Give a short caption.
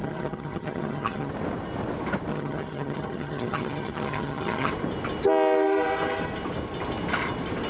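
Model train running on three-rail tubular track, heard from aboard, its motor and wheels giving a steady rumble.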